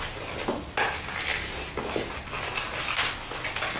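A hand mixing dry flour in a plastic mixing bowl: a soft rustle of flour, with irregular light knocks and scrapes against the bowl.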